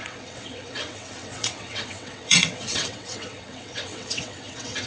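A single sharp clink of crockery about two and a half seconds in, with a smaller tap before it and a few faint taps as hands roll a filled roti on a stack of plates.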